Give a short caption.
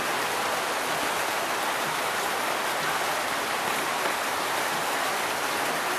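Heavy typhoon rain pouring down steadily with runoff water running, one unbroken hiss of water.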